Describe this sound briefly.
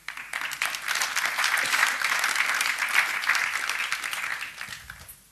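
Audience applauding.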